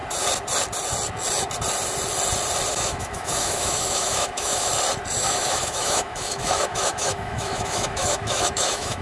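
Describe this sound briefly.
A hand chisel cutting a mahogany blank spinning on a wood lathe: a continuous rasping scrape of the steel tool on the turning wood.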